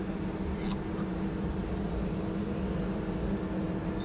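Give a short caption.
Engine running at a steady speed: a low rumble with a steady hum at a fixed pitch.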